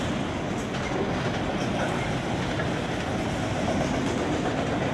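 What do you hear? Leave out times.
Enclosed autorack freight cars rolling past close by: a steady, unbroken noise of steel wheels running on the rails, with faint scattered clicks.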